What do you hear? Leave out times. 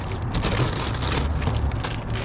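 Plastic bags and snack wrappers crinkling and rustling as they are handled, in quick irregular crackles.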